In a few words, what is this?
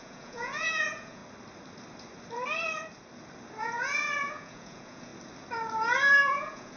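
cat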